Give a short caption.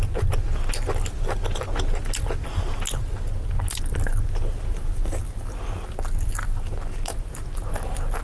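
Close-up mouth sounds of a person chewing fried pork belly and rice: many quick wet clicks and smacks, with a few louder bursts, over a steady low hum. Now and then fingers scrape rice together on the plate.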